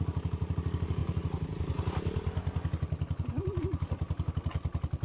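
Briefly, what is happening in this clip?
Royal Enfield single-cylinder motorcycle engine running at low revs with a steady, even thump, the bike riding slowly over a loose stony track.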